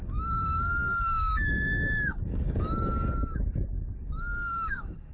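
Riders on a slingshot ride screaming: four long, high-pitched held screams, each about a second, the last ending about five seconds in. Wind rushes over the on-board microphone underneath.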